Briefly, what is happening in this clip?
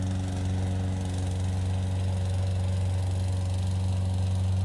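Toro Recycler 22-inch 150cc gas self-propelled lawn mower, its small single-cylinder four-stroke engine running steadily.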